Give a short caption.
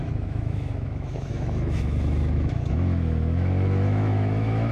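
Small single-cylinder mini motorcycle engine heard from the rider's seat, revving up and dropping back again and again as it rides through the gears, with wind rushing past.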